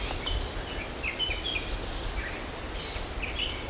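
Small birds chirping with short, repeated high notes throughout, over a steady low rumble.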